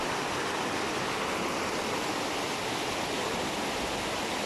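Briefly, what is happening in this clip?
Shallow stream rushing down a stone channel over small cascades.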